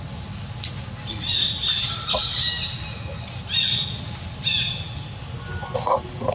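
Harsh squawking bird calls, a few in a row in the first two-thirds. Near the end come two short, sharp crunches, louder than the calls, as a macaque bites corn kernels off the cob.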